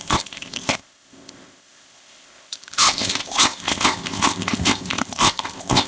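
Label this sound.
crunchy food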